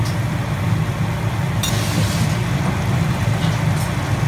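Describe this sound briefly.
Pork belly sizzling and bubbling in its sauce in a pot on a gas stove as it is stirred with chopsticks, over a steady low hum.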